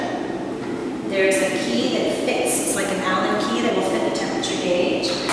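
A woman's voice speaking.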